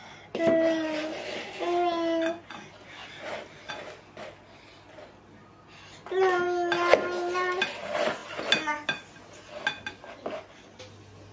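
A metal whisk and spatula stirring batter in a glass mixing bowl, with sharp clinks and scrapes against the glass, several coming close together in the second half. A young child's voice sounds a few short held notes in between.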